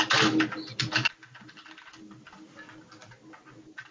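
Typing on a computer keyboard: a quick run of loud keystrokes in the first second or so, then fainter, scattered key taps.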